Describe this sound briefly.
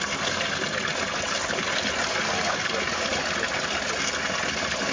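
Water pouring from bamboo spouts and splashing into shallow cement-lined pond basins: a steady hiss of falling water. It changes abruptly in tone several times.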